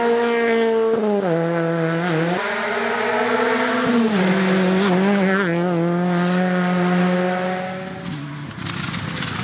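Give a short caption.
Rally cars racing past at full throttle one after another, their engines revving high and shifting up through the gears with sharp drops in pitch at each change.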